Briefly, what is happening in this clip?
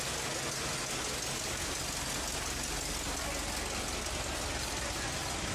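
Engines of vintage cars running at walking pace, a steady low hum.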